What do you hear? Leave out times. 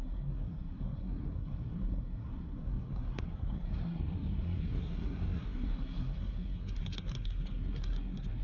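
Steady engine and road rumble heard from inside a moving car's cabin.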